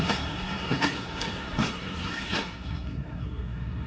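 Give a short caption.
Pakistan Railways passenger coaches rolling past at close range, their wheels clicking rhythmically over the rail joints, the sound fading as the train draws away.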